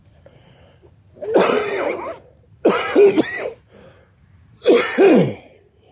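A person coughing in three harsh bouts, each about a second long, with short pauses between them.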